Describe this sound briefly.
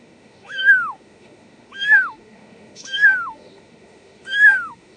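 Kitten meowing over and over.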